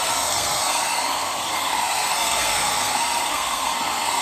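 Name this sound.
hair dryer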